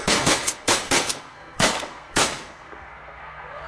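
A rapid volley of shotgun blasts from several hunters firing together: about ten shots in two and a half seconds, close together at first and then further apart. Near the end there is a single goose honk that rises and falls in pitch.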